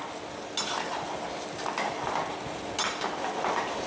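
Pasta and tomato sauce sizzling in a frying pan while a metal spoon stirs and tosses them, scraping and clicking against the pan. There are sharper knocks about three-quarters of a second in and again about three seconds in.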